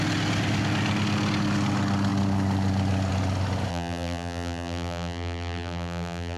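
Antonov An-2 biplane's nine-cylinder radial engine at takeoff power with the propeller running, a steady drone that grows fainter over the last few seconds as the plane lifts off and climbs away.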